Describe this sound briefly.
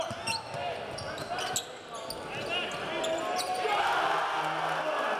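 Live court sound of a basketball game in an echoing gym: the ball bouncing on the hardwood floor as sharp knocks, under indistinct voices and shouts.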